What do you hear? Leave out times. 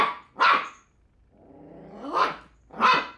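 Three-month-old cairn terrier puppy barking in play at an empty plastic bottle: about two dozen short barks in bursts of one to four, with pauses between.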